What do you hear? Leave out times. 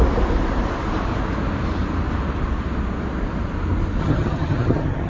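Road traffic on a city street: a steady rumble of passing vehicles.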